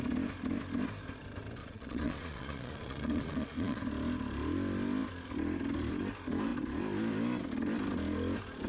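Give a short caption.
A machine or motor running steadily.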